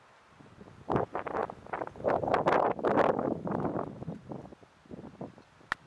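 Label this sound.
wind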